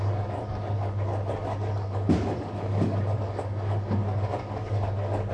berlin, bürknerstraße: fassadenarbeiten - the city, the country & me: concrete mixer
mischmaschine auf dem bürgersteig / concrete mixer on the pavement
the city, the country & me: may 12, 2009
Berlin, Germany, 12 May 2009, ~09:00